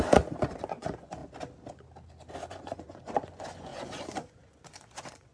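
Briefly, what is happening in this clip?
Cardboard trading-card box being opened and its foil-wrapped card packs pulled out and riffled: tearing, rustling and crinkling with many sharp clicks.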